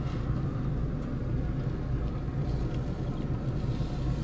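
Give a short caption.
A steady low mechanical hum, like a motor running, with no change through the stretch.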